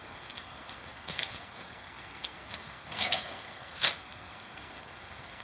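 Dry grass stems and dead leaves rustling and crackling a few times, briefly, as a cat moves through the undergrowth, the loudest crackles around the middle; otherwise near silence.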